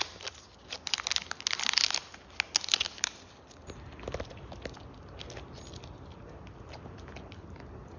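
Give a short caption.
A Maltese dog chewing and crunching a hard dental chew, with irregular crunches in two spells.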